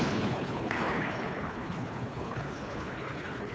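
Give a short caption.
Honor guards' boots stamping on a stone floor as the guard detail moves off.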